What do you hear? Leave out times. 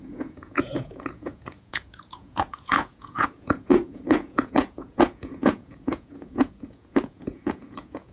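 Close-up crunching and chewing of dry edible clay.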